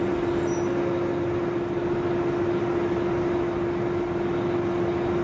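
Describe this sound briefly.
1994 TMC RTS transit bus under way, its Detroit Diesel Series 50 four-cylinder diesel and Allison V731 automatic transmission running with a steady drone and a constant whine.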